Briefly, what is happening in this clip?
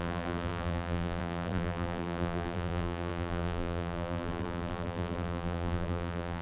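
Small forest stream running steadily.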